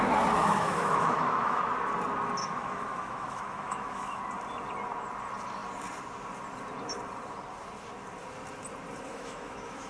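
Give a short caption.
A car passes on a road.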